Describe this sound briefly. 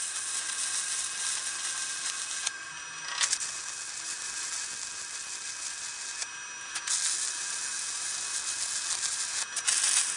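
Stick-welding arc burning an old 3/32-inch 7018 rod.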